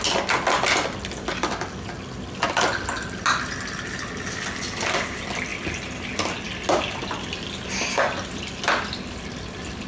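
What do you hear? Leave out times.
Water trickling from a toy play sink's faucet while small plastic toy dishes and cups clatter and knock in the water-filled basins, in irregular sharp knocks throughout.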